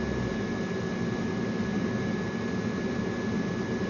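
Car driving along a rutted dirt road, heard from inside the cabin: a steady engine and tyre rumble.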